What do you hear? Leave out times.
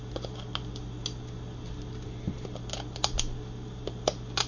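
Snips clipping leftover support material off the edge of a 3D print: scattered sharp snips, some single and some in quick runs of several, over a faint steady hum.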